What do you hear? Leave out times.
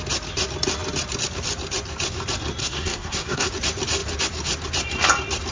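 A carrot being grated by hand on a stainless-steel grater over a steel plate: quick, even rasping strokes, one after another.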